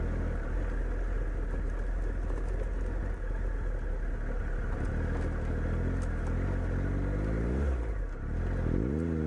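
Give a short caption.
Adventure motorcycle engine running under load on a dirt trail, the revs rising and falling several times with the throttle and gear changes.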